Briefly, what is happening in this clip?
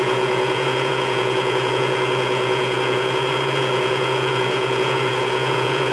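Electric countertop blender with a glass jar running steadily at one speed, mixing a liquid ice cream base of condensed milk, all-purpose cream and vanilla. Its motor gives a steady hum and whine throughout.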